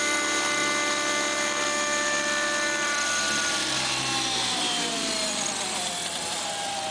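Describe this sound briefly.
Nitro-engined RC helicopter running in a hover, with a steady whine of engine and rotors.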